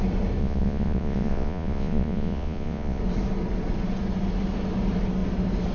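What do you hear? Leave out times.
A Jeep Gladiator driving along beach sand at a steady speed, heard from inside the cab: an even, low drone of engine and tyres.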